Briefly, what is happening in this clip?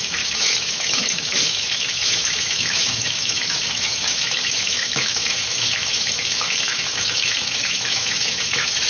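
A piece of dalagang bukid fish (the tail) frying in hot oil in a frying pan: a steady sizzle with scattered crackles and pops.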